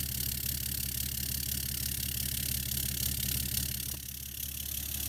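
Vehicle engine idling steadily, heard close up at the exhaust tailpipe, with an even low throb from the exhaust. It is running on a freshly replaced air filter and sounds a lot healthier. A small click about four seconds in.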